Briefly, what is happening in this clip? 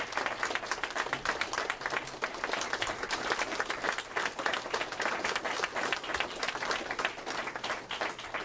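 A roomful of people applauding steadily.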